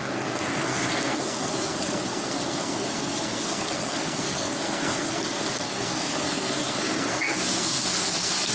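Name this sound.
frying fish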